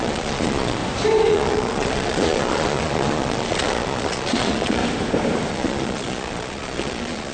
The performance, that involves the audience, were attended by 72 people. You hear parts of them shouting and humming.
Sofia, Bulgaria, 4 April 2011, 20:44